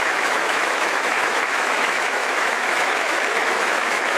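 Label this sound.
audience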